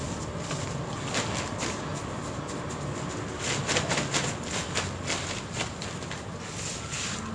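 Hands pressing potting soil into a black plastic polybag: faint rustling and gritty scraping, with a quick cluster of small crackles and ticks around the middle, over a low steady background hum.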